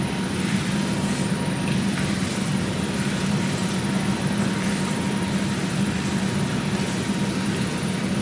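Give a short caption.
A steady low hum with an even hiss throughout, and faint soft squishing of hands kneading raw ground-meat mixture in a bowl.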